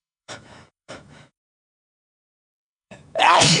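A man sneezes once, loudly and suddenly, about three seconds in, after a couple of faint short breaths. The sneeze is brought on by a burning nose, and laughter follows right after it.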